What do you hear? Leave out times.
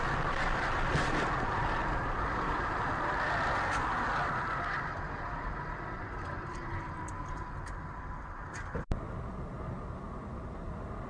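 Noise of a car driving on a highway, heard from inside the car: a steady rush of road and wind noise that fades somewhat.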